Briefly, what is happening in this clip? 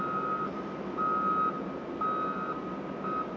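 Caterpillar 988K XE wheel loader reversing.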